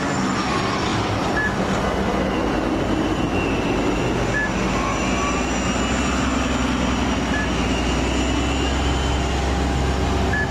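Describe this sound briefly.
Orion VII hybrid-electric city buses pulling away from a stop: a steady engine and traffic rumble with a whine from the electric drive that rises and falls in pitch as the buses accelerate.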